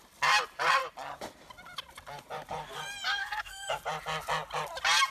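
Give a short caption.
Several white domestic geese honking loudly and repeatedly in clusters of calls, the noise of geese worked up by a person among them in their pen.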